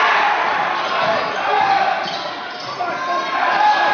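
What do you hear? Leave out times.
Live game sound in a gymnasium: a basketball dribbling on the hardwood court, with voices of players and spectators echoing in the hall.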